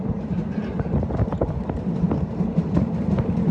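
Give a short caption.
Passenger train running along the line, heard from aboard: a steady rumble with the clickety-clack of wheels over rail joints.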